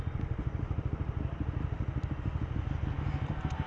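A motorcycle on the move: a heavy, fluttering wind rumble on the microphone with the engine running underneath.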